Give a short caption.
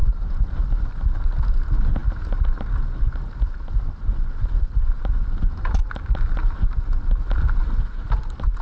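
Mountain bike rolling fast over a bumpy dirt forest trail, heard through an action camera riding on the bike or rider: a constant low rumble and buffeting from the ride and wind on the microphone, with scattered rattles and knocks from the bike over bumps.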